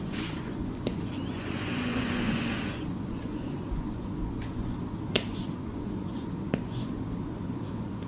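Steel nail nippers snapping through a thick, fungus-infected toenail: three sharp clicks, one about half a second in, the loudest about five seconds in and another about a second later. A soft hiss runs between about one and a half and two and a half seconds in, over a steady low hum.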